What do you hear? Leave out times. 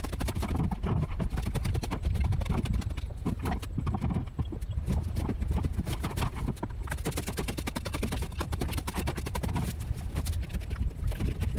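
A long-handled garden hand tool hacking at weeds and soil in a rapid, uneven run of strikes.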